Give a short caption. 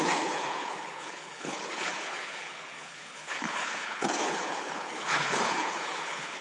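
Tennis ball struck back and forth with racquets in a rally, with ball bounces on the clay between the hits. Each sharp crack rings on in the echo of the fabric air dome.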